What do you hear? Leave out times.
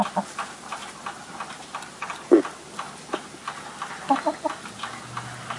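Backyard hens clucking softly as they forage.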